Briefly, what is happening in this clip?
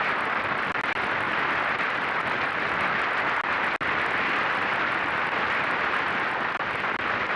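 Steady rush of wind and water spray on the camera of an A-class catamaran sailing through chop, with a few sharp knocks.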